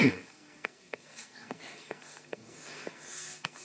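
Stylus tapping and stroking on an iPad Pro's glass screen during shading: faint scattered light taps and a soft brushing stroke about three seconds in.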